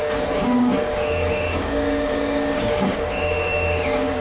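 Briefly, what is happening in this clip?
Alfawise U10 3D printer printing, its stepper motors whining in short runs that keep changing pitch as the print head and bed move back and forth, over a steady hum.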